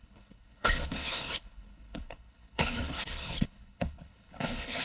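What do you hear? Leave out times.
Wire balloon whisk stirring meringue into wet chocolate cake batter in a stainless steel bowl, in a series of separate strokes with short pauses between them. A few sharp clicks of metal against the bowl come through.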